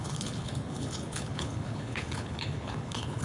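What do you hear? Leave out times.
Close-miked mouth sounds of a person chewing a mouthful of soft food.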